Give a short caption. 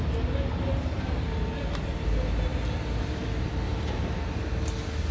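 A steady low rumble of a running vehicle engine.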